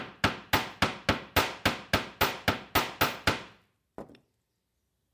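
Steel hammer striking the end of a short piece of 18-gauge wire on a steel block: about fourteen quick, even blows, roughly three or four a second, each with a bright metallic ring, then one lighter tap. The blows flatten the wire end and work-harden it.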